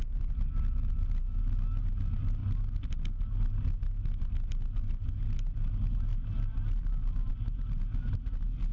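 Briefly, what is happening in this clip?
Vehicle driving fast on a dirt road: a steady low rumble of engine, tyres and wind at the mounted camera, with scattered small ticks throughout.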